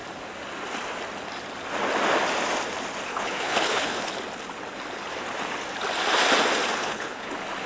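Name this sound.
waves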